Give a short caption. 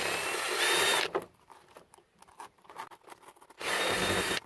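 Cordless drill boring into a plastic pipe cap, widening the holes for the plucker's rubber fingers.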